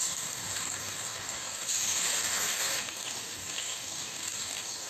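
Cornflour-coated marinated chicken pieces frying in hot oil in a kadai: a steady sizzle, louder for about a second around two seconds in.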